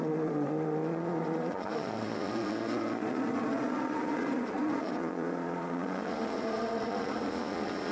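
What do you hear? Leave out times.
BMW 318is race car's four-cylinder engine heard from inside the cabin at racing speed, its note repeatedly climbing under acceleration and dropping back through gear changes and braking, over road noise.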